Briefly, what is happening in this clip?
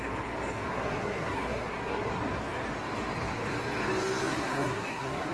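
Steady road noise inside a moving car: the rumble of tyres and engine.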